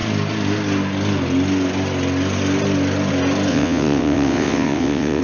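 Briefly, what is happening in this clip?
Lada Niva's four-cylinder petrol engine running under load while the 4x4 crawls up a rough off-road track.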